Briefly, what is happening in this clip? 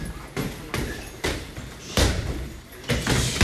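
Gloved punches and kicks landing on a hanging heavy bag: repeated heavy thuds in quick flurries, with short pauses between them.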